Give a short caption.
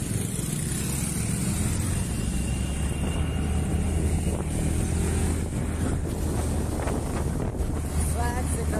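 Small motor scooter engines running on the move, a steady low drone with road and wind noise, heard from the back of a riding scooter.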